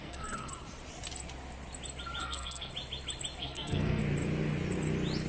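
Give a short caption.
Forest birdsong.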